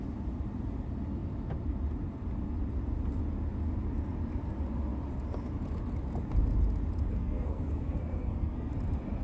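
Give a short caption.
Steady low rumble of a car's engine and road noise heard inside the cabin while it is driven.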